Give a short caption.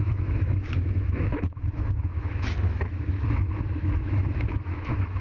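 Whitewater and water rushing past a surfboard-mounted camera as the surfer rides a breaking wave, a loud, steady rush with a deep rumble and scattered splashes.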